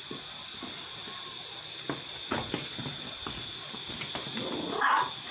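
Dog barking: short, loud barks about half a second apart, starting about four and a half seconds in, after a few light knocks.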